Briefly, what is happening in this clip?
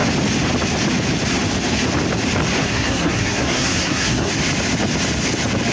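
Steady rush of air and rail noise from a passenger express passing at high speed, with wind buffeting the microphone.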